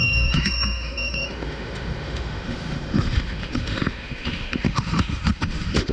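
Irregular knocks, clicks and rustles from a chest-mounted action camera being jostled as the wearer walks and handles his gear, over a low wind rumble on the microphone. The sharpest knocks come about half a second in and near the end.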